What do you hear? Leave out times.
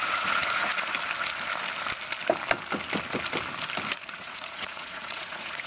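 Eggs frying in oil in a pan on a portable gas stove, sizzling and crackling loudly.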